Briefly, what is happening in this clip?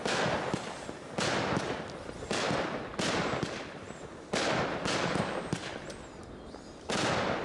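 Professional fireworks display heard from close to the firing site.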